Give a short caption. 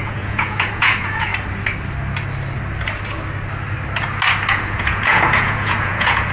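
Irregular clicks and clatters of hard plastic as a Samsung washing machine control panel housing and its circuit board are handled and worked apart with a screwdriver, coming in quick clusters with gaps between. A faint steady low hum runs underneath.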